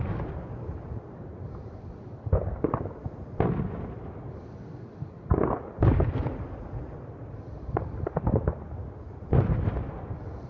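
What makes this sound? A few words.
fireworks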